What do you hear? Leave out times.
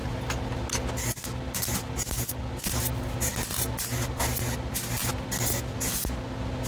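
Electric arc welding on thin steel body panel: the weld arc crackles and sputters in short runs with brief pauses, as the rusted lower body of a 1962 Willys station wagon is stitch-welded to a patch panel.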